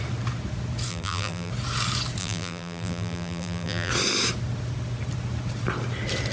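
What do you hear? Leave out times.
Small paper die-cut shapes rattling and rustling in a clear plastic box as it is handled.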